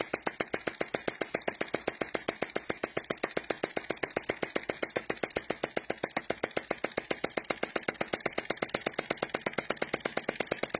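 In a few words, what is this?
Stirling engine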